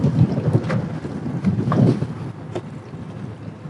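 Wind buffeting the microphone on an open boat: an uneven low rumble that swells about half a second in and again about two seconds in, with a few faint clicks.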